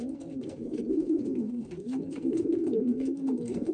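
Racing pigeons cooing in a loft: several overlapping low, rolling coos repeating without a break, typical of cock pigeons contesting their nest boxes.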